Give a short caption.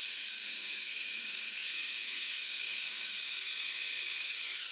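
Lego Technic pneumatic locomotive running on track, its electric-motor-driven air pumps giving a steady high-pitched whine.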